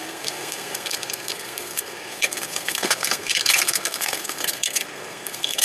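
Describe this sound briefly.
Irregular rubs, scrapes and knocks of softwood battens being glued and pressed together into a frame on a metal saw table, with louder bursts of scraping now and then.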